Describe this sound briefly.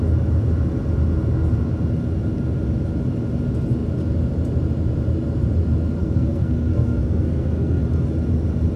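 Steady cabin drone of a Boeing 737's turbofan engines during the climb after takeoff, heard from inside the cabin: a deep, even rumble with a faint steady whine over it.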